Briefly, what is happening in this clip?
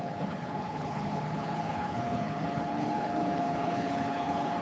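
Israeli Yom HaZikaron memorial siren sounding one long, steady, unwavering tone, the nationwide signal for standing in silence, over a low rumble of traffic.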